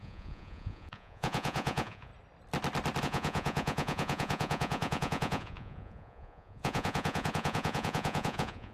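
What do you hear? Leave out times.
Machine-gun fire in rapid bursts.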